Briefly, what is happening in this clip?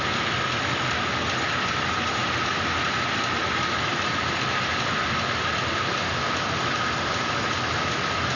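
Polyester thread reeling machines running, many spindles and large reels winding thread at once: a steady whir with a constant high whine throughout.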